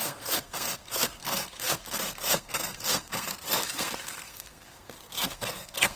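Hand saw cutting through a tree branch overhead, rasping back and forth about three strokes a second, then pausing briefly before two last strokes near the end.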